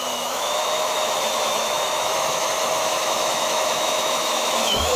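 Cordless drill boring through the wall of a plastic barrel: a steady motor whine that steps up slightly in pitch about half a second in, then winds down and stops near the end.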